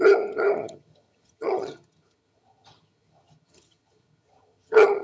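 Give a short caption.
A dog barking in a kennel building, single barks with echo trailing off each one.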